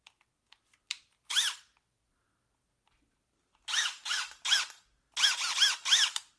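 Milwaukee M12 FUEL brushless hammer drill spinning freely with an empty chuck in short trigger pulls, each whir rising and falling in pitch as the motor spins up and coasts down. There is one pull about a second in, then a quick run of seven or so pulses near the end, after a few faint clicks of handling.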